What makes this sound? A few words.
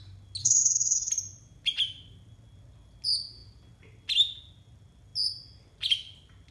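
sunbird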